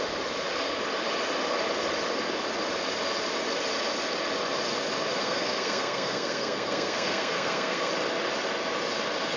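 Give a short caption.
Eurocopter EC135 air-ambulance helicopter running on the ground: a steady turbine whine with several held tones.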